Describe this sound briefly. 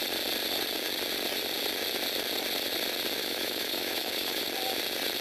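Lego Technic four-speed gearbox driven by a Power Functions electric motor through a worm gear, its plastic gears running steadily with a fine, rapid clatter of meshing teeth.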